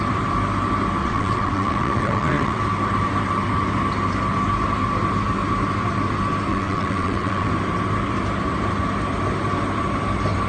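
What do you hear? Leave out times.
Steady running noise of a reef aquarium system: water circulating through the coral trays and pumps humming, with a constant whine over a low hum that never changes.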